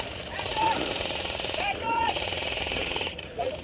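A rapid, steady rattle of airsoft guns firing in full-auto bursts, easing off about three seconds in, with faint distant shouts.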